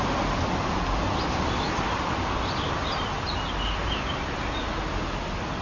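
A steady rush of wind with a low rumble under it, and a small bird giving a quick run of short, high chirps from about one and a half seconds in until past four seconds.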